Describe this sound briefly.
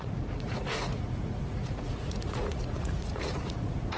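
Pomsky puppy licking and smacking its lips and chewing.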